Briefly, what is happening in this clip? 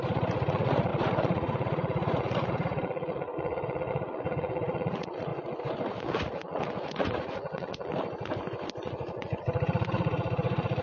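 Motorbike engine running at a steady, even speed while riding over a rough gravel road, with scattered knocks and rattles from the bumps.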